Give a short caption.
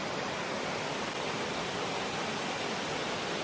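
Steady rush of water pouring down a tall rock-slide waterfall.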